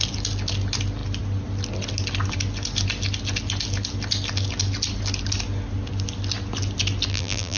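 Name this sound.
pet eating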